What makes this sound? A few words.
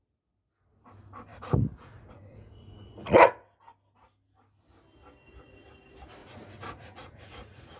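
dog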